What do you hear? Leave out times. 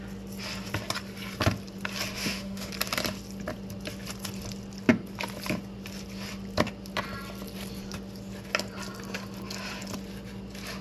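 Raw chicken legs being squeezed and turned by hand in a plastic bowl, coating them in yellow mustard and spices.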